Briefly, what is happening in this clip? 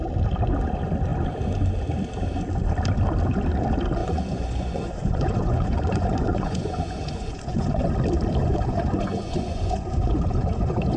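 Underwater noise picked up by a camera beneath the surface.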